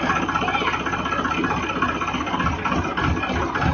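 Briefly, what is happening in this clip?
Diesel tractor engine idling steadily close by, with an even, rhythmic firing beat.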